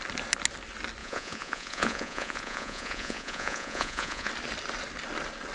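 Giant Reign 29-inch mountain bike ridden along dirt singletrack: tyres crackling over grit and small stones, with scattered sharp clicks and knocks from the bike as it rolls over bumps.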